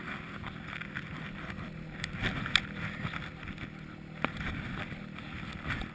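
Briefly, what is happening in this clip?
Snowmobile engine idling low.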